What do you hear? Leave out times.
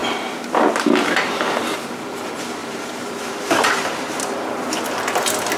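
Irregular metallic clinking and rattling as a chain wrench is fitted around the crankshaft pulley to lock it, its chain and steel handle knocking against the pulley and engine parts.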